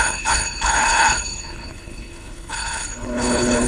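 Electric doorbell ringing in bursts: two short rings and a longer one, then after a pause of over a second, a short ring and a longer one.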